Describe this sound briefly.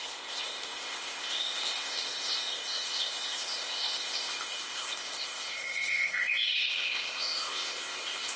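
A small bird bathes in a shallow stream, its splashing a faint patter of drips and flicks over the trickle of water.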